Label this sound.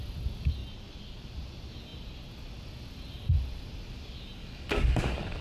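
gunshot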